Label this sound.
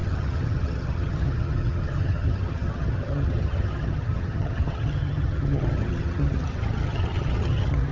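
traffic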